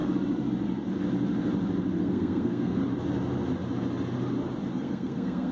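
A steady low mechanical drone that holds an even level throughout.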